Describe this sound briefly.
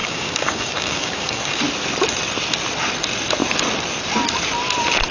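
Great Pyrenees puppies scuffling in play, faint, with scattered light taps and ticks of paws and claws.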